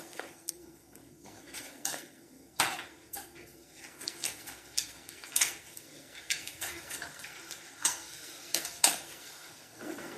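Kitchen handling sounds at a stove: scattered light knocks and clicks of a pot, wooden spoon and packets being moved, the sharpest about two and a half seconds in and a few more later on.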